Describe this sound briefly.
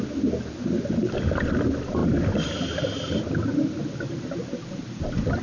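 Scuba diver breathing through a regulator underwater, heard from the camera.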